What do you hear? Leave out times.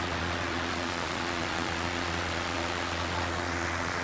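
Heavy downpour with rushing floodwater from an overflowing creek: a steady, dense hiss over a low rumble.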